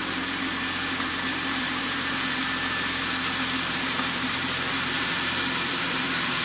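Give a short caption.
1983 Hoover Ranger U4274 upright vacuum cleaner running steadily while it is pushed over carpet: a motor hum with a thin high whine over a hiss of airflow.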